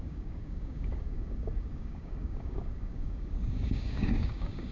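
Wind buffeting the microphone over open water, a steady low rumble with a few faint ticks, and a stronger gust hissing in about four seconds in.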